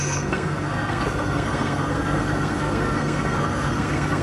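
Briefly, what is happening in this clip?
Milling machine running steadily with a low hum.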